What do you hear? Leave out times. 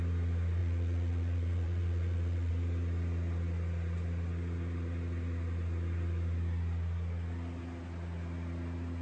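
Cabin drone of a DHC-6-300 Twin Otter's two turboprop engines and propellers in flight.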